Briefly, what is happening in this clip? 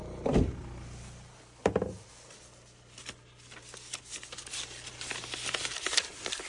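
A Volkswagen Beetle's engine idling.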